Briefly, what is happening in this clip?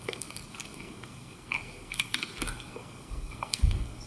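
Close-miked chewing and wet mouth sounds from eating buttery lobster and shrimp, with irregular crackles and clicks as shellfish shell is pulled apart by hand.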